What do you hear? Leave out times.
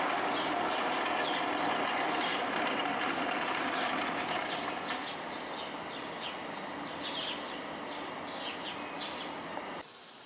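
Steady mechanical rumble of a passing vehicle carrying several held tones.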